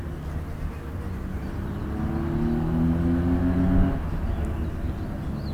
bikers along mosel river - Alf, bikers along mosel river
recorded may 31, 2008 - project: "hasenbrot - a private sound diary"